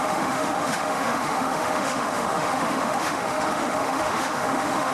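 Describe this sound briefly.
Steam-powered sawmill's large circular saw blade spinning, with its belt and pulley drive running.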